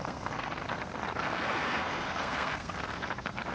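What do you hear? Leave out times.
Wind rushing over the microphone of a snowboarder's camera, mixed with the snowboard scraping over groomed piste snow as it carves downhill. The noise is loud and continuous, swelling and easing with the turns.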